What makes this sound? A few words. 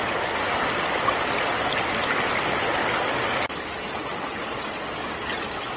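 stream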